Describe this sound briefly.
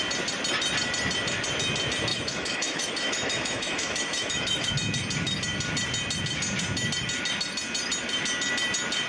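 Freight train cars (covered hoppers, boxcars and tank cars) rolling past close by: a steady noise of steel wheels running on the rails.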